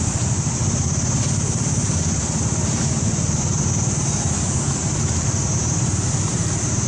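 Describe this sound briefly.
Wind buffeting the microphone: a steady low rumble under a constant high-pitched hiss.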